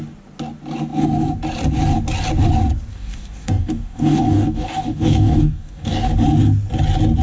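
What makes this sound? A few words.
chainsaw file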